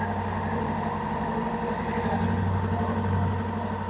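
Belt sander running steadily while sanding rough pallet-wood slats.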